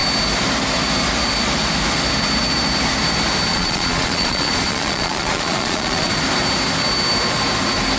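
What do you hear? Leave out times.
CNC vertical turret lathe running, its table spinning a large steel forging while the tool turns the bore: a steady mechanical hum and hiss with a few steady tones.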